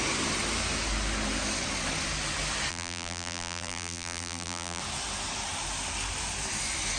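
Steady hiss of heavy rain on a wet city street mixed with road traffic, setting in abruptly a moment in.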